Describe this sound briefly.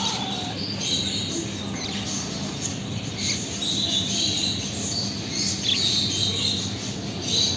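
Parrot chicks squawking and chirping in short, repeated calls: the begging calls of chicks being hand-fed formula.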